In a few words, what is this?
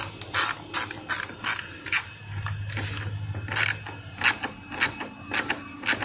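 ratchet wrench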